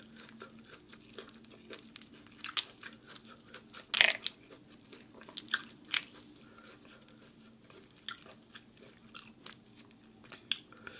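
Close-up eating sounds: chewing and mouth smacks mixed with scattered crackles and snaps as boiled seafood shells are picked apart by hand, the sharpest snaps about two and a half and four seconds in.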